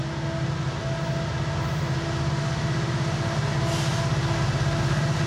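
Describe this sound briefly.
Freight train led by BNSF diesel locomotives approaching and coming up close: a low engine drone that grows steadily louder.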